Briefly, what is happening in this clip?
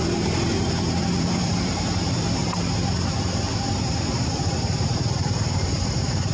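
Outdoor ambience: a steady high drone of insects over a low engine rumble, with traffic swelling and fading a few times.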